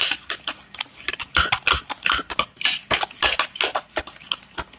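A spoon stirring a thick mayonnaise-and-cream dressing in a bowl, clinking and scraping against the bowl in quick, irregular strokes.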